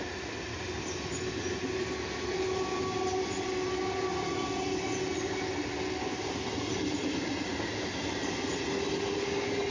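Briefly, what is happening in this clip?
A 12-coach conventional electric multiple unit (EMU) local train passing at speed.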